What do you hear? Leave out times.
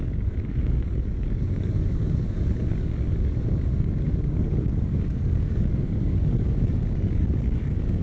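Honda NC700X motorcycle engine running while riding at road speed, largely buried under a steady, heavy low wind rumble on the camera microphone.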